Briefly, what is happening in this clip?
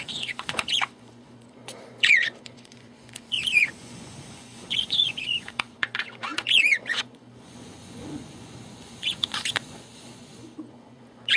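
A budgerigar chattering at its reflection in a mirror: about six short spells of high, down-swooping chirps mixed with clicks, with pauses between them.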